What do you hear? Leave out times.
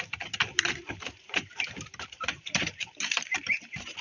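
Pigeons pecking grain off a corrugated roof sheet.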